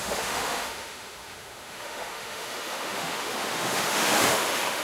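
Waves washing onto a shore: a rush of surf that dies down, then swells to its loudest about three and a half seconds in and falls away.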